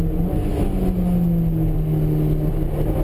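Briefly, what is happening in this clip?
Honda S2000 (AP1) 2.0-litre four-cylinder engine under hard track driving, heard inside the cabin. The note climbs steadily.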